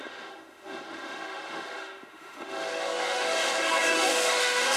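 Air horn of a CN ES44AC Gevo locomotive sounding as it approaches at track speed: a blast, a short break about two seconds in, then a long blast that grows steadily louder as the train nears.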